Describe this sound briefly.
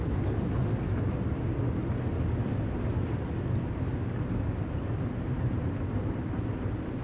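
Low, steady engine rumble of the LNG-powered container ship Containerships Polar passing close by, slowly fading as the ship moves away.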